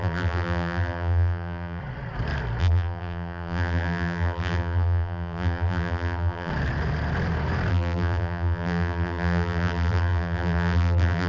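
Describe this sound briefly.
Dirt bike engine running and revving on and off as the bike rides a rough trail, heard close to the rear wheel.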